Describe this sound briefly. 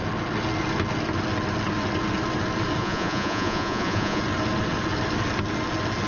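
Tractor engine running at a steady speed, with an even drone that does not change.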